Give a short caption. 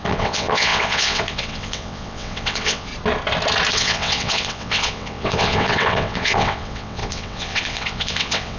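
A collection box and its packaging being opened by hand: irregular rustling and handling noise with scattered clicks and knocks.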